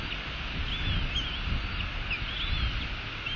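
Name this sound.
eaglet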